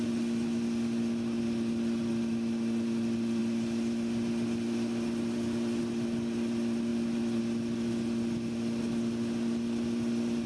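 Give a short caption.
Honda Hornet 600's inline-four engine running at a steady, high pitch as the motorcycle cruises, the note barely changing.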